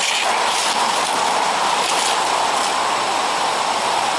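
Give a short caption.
Scattered clicks, knocks and rustles of tree-climbing gear being handled on the trunk: carabiners, rope and a climbing stick against the bark, with boots shifting on the stick.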